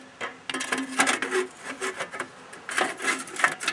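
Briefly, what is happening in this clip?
A few scattered clicks.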